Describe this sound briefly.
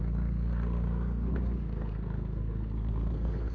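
Small stream running, a steady rush of water.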